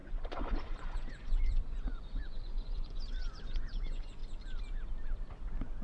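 Several small birds chirping and calling over and over, quick rising and falling notes and high trills overlapping, over a steady low rumble.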